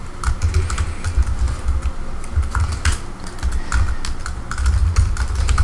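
Typing on a computer keyboard: a run of irregular key clicks as code is entered.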